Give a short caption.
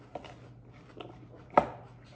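A spoon clicking and scraping in a mixing bowl while someone chews a mouthful of fresh pico de gallo.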